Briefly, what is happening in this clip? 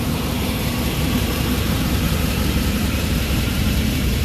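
1992 Cadillac Brougham's V8 idling, heard as a steady low exhaust rumble from under the car.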